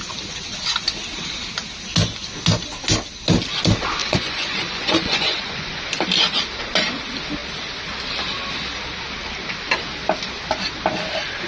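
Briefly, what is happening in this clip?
Cleaver chopping a catfish into pieces on a wooden chopping board.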